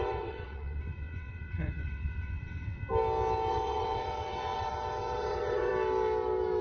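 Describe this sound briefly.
Amtrak Texas Eagle's diesel locomotive sounding its horn in five chords, long, short, long, short, long, a playful horn show at the grade crossing.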